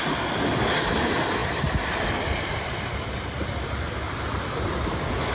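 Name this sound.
ocean waves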